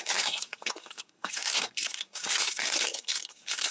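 Crinkling and rustling of a floral decorated bag, covered with napkin or tissue paper, as it is handled close up. The crinkling comes in irregular bursts with a short pause a little over a second in.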